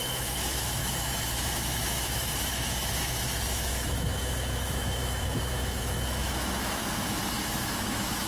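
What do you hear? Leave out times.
Paint spray gun hissing as sand-coloured paint is sprayed onto a tank's hull, over a steady running engine.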